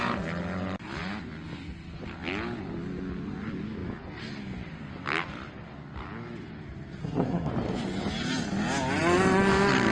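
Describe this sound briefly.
Motocross dirt bike engines revving hard and backing off, the pitch climbing and dropping as riders work the throttle over jumps and through corners.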